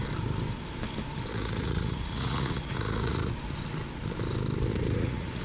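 Domestic cat purring steadily while being scratched under the chin, a low purr pulsing in a repeating rhythm.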